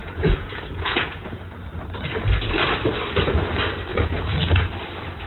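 Kittens scrambling about a wire-mesh cage: irregular clicks, rattles and scratches as they climb the wire walls and jump down, with louder thumps about a half, two and a half and four and a half seconds in.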